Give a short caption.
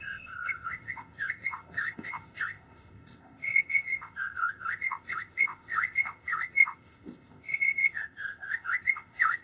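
Caged songbird singing whistled phrases of sliding notes and quick trills.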